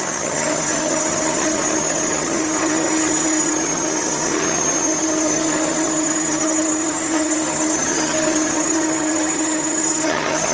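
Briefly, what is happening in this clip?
Blue Elephant 1530 ATC CNC router spindle milling aluminium plate with a small cutter under coolant. It makes a steady whine of several held tones over constant cutting noise.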